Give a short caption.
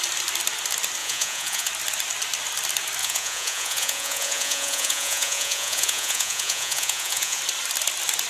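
Model of a JR East Yamanote Line commuter train running on its track: a dense, high, rapid clatter of small wheels on the rails.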